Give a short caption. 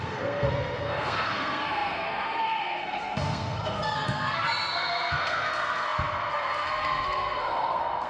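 Volleyball rally in a large gym.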